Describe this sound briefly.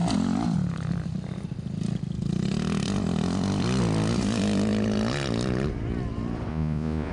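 Off-road enduro motorcycle engines running as riders work through the course, the revs rising and falling again and again as they throttle up and back off.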